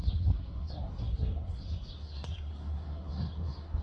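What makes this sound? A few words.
bird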